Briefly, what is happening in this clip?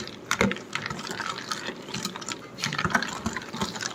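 Liquid being poured and splashing in a container, with many small clicks and knocks. A few sharp knocks come first.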